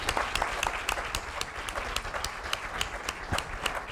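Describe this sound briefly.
Audience applauding.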